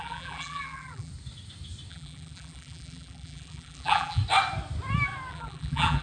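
Kitten mewing twice, each mew rising then falling in pitch: one just after the start and one about four and a half seconds in. A few short, sharp sounds come around the second mew, and low rumbling builds near the end.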